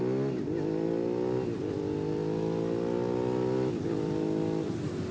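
2005 Suzuki SV650's 645 cc V-twin engine with an aftermarket Beowulf exhaust can, accelerating hard through the six-speed gearbox. The revs climb, drop briefly at three quick upshifts, then hold steady near the end.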